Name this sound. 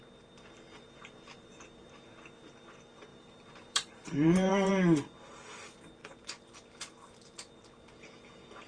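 human hum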